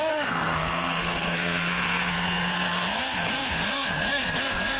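Traxxas Revo RC monster truck's small nitro engine idling with a steady buzzing drone, revved up and back down once near the start, then blipped rapidly several times in a row from about three seconds in.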